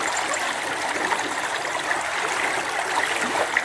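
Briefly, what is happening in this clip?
Low river water running over shallow stony shoals: a steady, even babble of flowing water.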